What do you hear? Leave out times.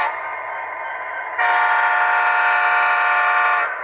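Model diesel locomotive's sound system blowing a chime horn in six blasts.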